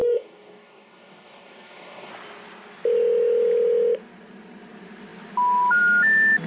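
Telephone tones: a steady tone lasting about a second sounds twice, about three seconds apart, then three short beeps step up in pitch near the end. The three rising beeps are the special information tone that comes before a 'number not in service' recording.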